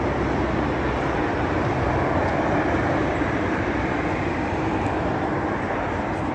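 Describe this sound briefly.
Street traffic noise: a low steady rumble.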